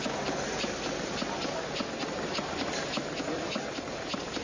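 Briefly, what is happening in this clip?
Model beam engine running on compressed air.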